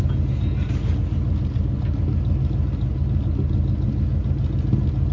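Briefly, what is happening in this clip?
1968 Dodge D300 tow truck's engine running steadily at low speed, with a few sharp clicks or knocks over it.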